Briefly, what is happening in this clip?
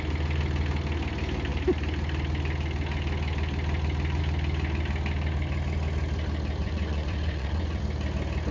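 Kubota B7001 compact tractor's small diesel engine running steadily as the tractor drives slowly.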